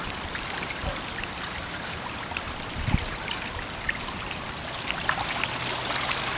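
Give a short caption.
Water trickling and lapping against the hull and outrigger of a Hobie Island sailing kayak under way, a steady faint wash with small scattered splashes.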